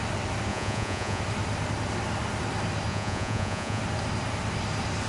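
A machine running steadily: a continuous drone with a strong low hum that does not change.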